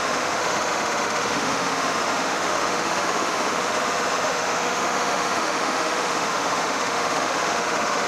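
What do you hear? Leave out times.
Industrial multi-head embroidery machine running, its many needle heads making a loud, fast, even mechanical clatter that stays steady.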